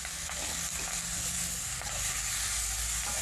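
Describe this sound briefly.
Chicken, potato and onion sizzling in a hot kadhai with no oil, while a metal spoon stirs them, scraping and clicking against the pan. A steady hiss runs under frequent short clicks of the spoon.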